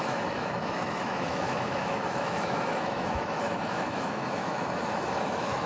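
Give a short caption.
Handheld gas torch burning with a steady hiss as its flame scorches a wooden handle.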